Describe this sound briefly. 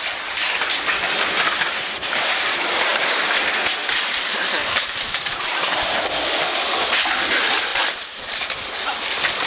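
Skateboards rolling on concrete, with several sharp board clacks and landings, recorded loud and hissy on a camcorder microphone.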